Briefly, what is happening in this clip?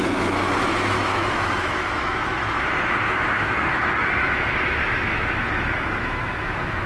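Ambulance two-tone siren sounding at a distance.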